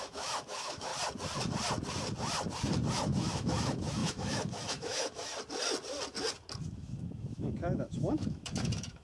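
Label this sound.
handsaw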